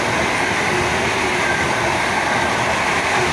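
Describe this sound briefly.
Frecciarossa 1000 (ETR 400) high-speed electric train running through the station without stopping.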